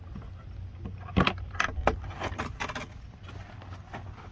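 Several short metallic clicks and rattles, a few in quick succession about one and a half to three seconds in, like small hardware jingling while being handled.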